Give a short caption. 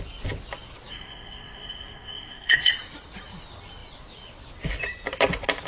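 White-naped jays pecking at papaya close to the microphone: scattered sharp taps and knocks of beaks on the fruit.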